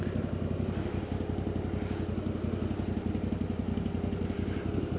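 CFMoto CForce 1000 ATV's V-twin engine running steadily at low revs as the quad creeps over rough, muddy ground, with a brief sharp click near the end.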